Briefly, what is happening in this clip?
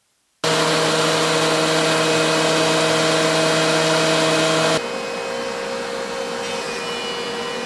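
DeWalt two-speed thickness planer running as boards are fed through it: a loud, steady machine whine with a few constant tones.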